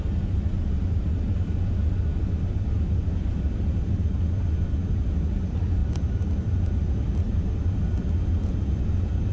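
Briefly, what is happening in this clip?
Steady low rumble inside the cabin of an Airbus A380-861 on the ground, its Engine Alliance GP7200 engines and rolling gear heard through the fuselage.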